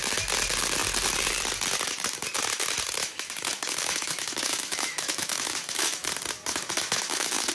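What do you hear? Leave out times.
Small ground fountain firework spraying sparks with dense, continuous crackling.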